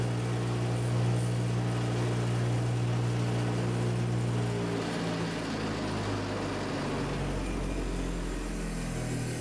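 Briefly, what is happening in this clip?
Bench grinder running steadily while the steel tips of snap ring pliers are ground down against the wheel: a constant motor hum under a grinding hiss.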